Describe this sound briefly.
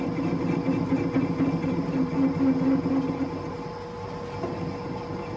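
Belt-driven engine lathe running, its four-jaw chuck spinning with a steady hum and a constant whine.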